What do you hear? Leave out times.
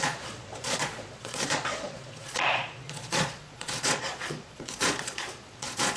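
Kitchen knife chopping cilantro finely on a wooden cutting board.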